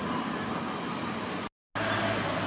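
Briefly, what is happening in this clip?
Roadside traffic noise: steady sound of road vehicles passing along the street.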